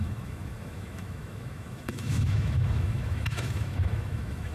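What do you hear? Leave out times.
No. 5 (about 15 cm) aerial firework shells going off at a distance.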